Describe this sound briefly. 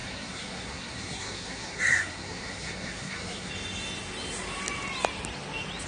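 Crows cawing.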